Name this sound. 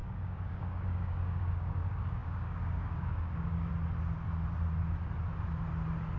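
traffic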